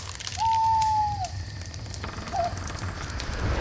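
Campfire crackling with a low rumble underneath. About half a second in, one clear whistle-like tone holds steady for about a second and then drops away.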